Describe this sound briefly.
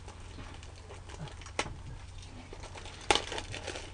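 Plastic shrink wrap being picked at and torn off a DVD case. Scattered sharp clicks come first.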